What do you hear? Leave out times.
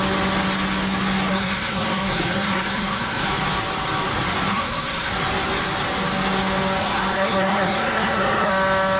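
CNC router-bit contour cutting machine running, its spindle driving a vertical router bit through a thick edge-glued wood panel: a steady machine hum and whine with cutting noise.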